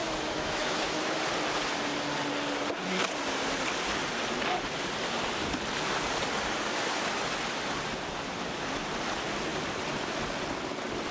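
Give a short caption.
Large multi-outboard boats, among them a Midnight Express on quad Mercury Racing 450 hp outboards, running at speed: a steady outboard drone that shifts in pitch a few times, under the rush of hull spray and wake water.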